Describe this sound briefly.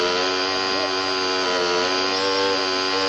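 Two-stroke chainsaw engine.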